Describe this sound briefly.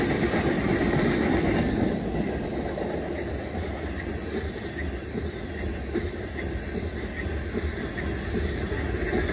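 Freight train cars rolling past on the rails in a continuous steady rush, with a faint high whine at times.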